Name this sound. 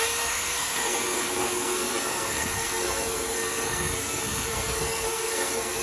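chainsaw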